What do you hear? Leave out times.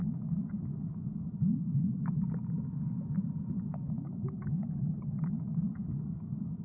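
Aquarium water heard underwater: a steady low rumble with frequent small pops and clicks of bubbles.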